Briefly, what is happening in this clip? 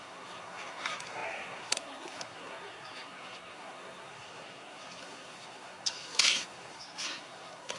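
A garden spade cutting and scraping into clay soil, with scattered knocks and steps on a wooden digging board.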